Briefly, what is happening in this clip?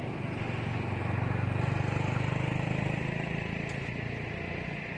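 Hum of motor vehicle engines, swelling and fading several times as they pass, with a steady low drone under it.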